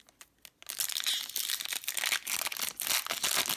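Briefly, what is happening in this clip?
Foil wrapper of a 2018-19 Upper Deck Series 1 hockey card pack being torn open by hand.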